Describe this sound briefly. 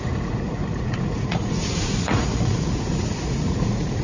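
Open wood fire burning behind spit-roasting chickens.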